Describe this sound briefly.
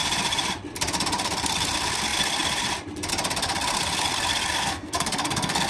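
Gouge cutting into a large spinning blank of burned wood on a wood lathe.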